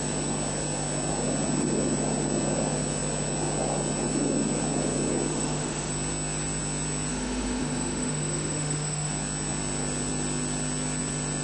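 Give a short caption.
Steady electrical hum from a nest camera's audio feed.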